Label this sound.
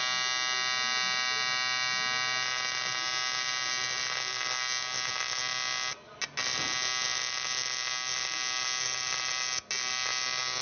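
welding arc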